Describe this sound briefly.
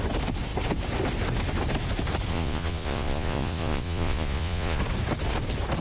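Heavy wind buffeting the microphone, mixed with water rushing and splashing under a windsurf board moving across choppy water; a steady, loud rumble with irregular spatters throughout.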